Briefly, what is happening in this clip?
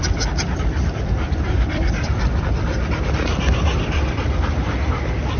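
Dogs panting over a steady low rumble.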